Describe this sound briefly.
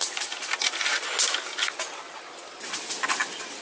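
Leafy branches and wooden poles rustling, crackling and knocking as they are handled by hand.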